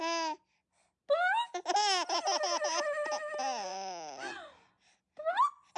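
Baby laughing: a short burst, then a long run of pulsing belly laughs lasting about three seconds, a rising squeal, and another bout of laughter at the end.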